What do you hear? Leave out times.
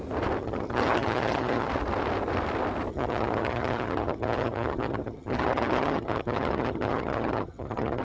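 Wind buffeting a phone's microphone from a moving vehicle, rising and falling in gusts, over a steady low engine hum.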